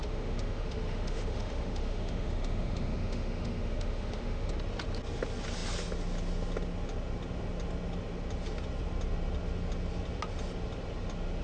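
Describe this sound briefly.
A road vehicle running with a steady low rumble and a few faint clicks.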